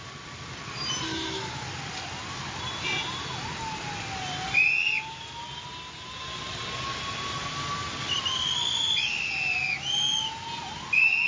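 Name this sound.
siren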